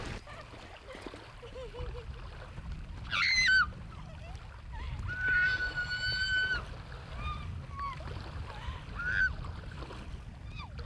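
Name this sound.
waves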